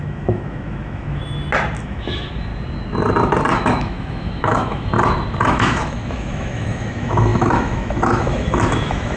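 Tailor's scissors cutting through folded saree fabric: a run of irregular crisp snips, closest together about three to six seconds in.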